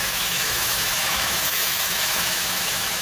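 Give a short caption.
Water hitting a hot pan of fried onions and browned flour, sizzling and hissing steadily as a wooden spoon stirs it into gravy, the sizzle slowly dying down.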